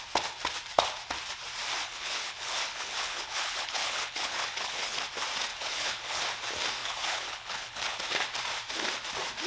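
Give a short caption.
Long-handled scrub brushes working soapy shampoo into a wet rug: a steady stream of quick swishing, scratching bristle strokes.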